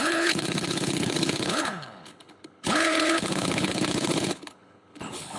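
Large impact wrench run twice on wheel-hub cover bolts, each run about a second and a half: a rapid hammering rattle over a whine that rises as the tool spins up and falls away as it winds down.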